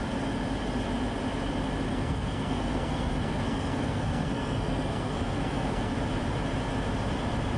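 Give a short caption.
A CrossCountry HST, Class 43 power car 43357 with its MTU diesel engine, runs into a station with a steady engine drone as it slows.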